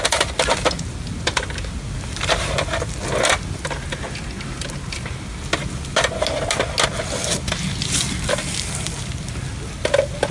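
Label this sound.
shotgun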